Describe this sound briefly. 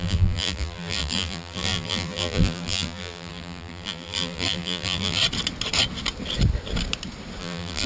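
Hand saw rasping through a whitetail buck's antler in uneven, stop-and-start strokes, with a few sharper knocks.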